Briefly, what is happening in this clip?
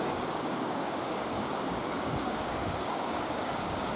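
Steady rush of a fast-flowing mountain stream running over rocks and gravel.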